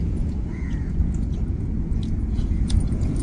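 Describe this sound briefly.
A crow cawing a few times.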